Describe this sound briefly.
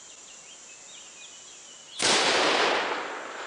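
A single rifle shot from a Winchester M1895 lever-action rifle firing a handloaded 7.62x54R round, with a long echo rolling away through the woods.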